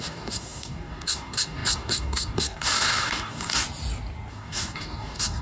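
Black marker flicking quick, short strokes across paper, several strokes a second, sketching feather lines.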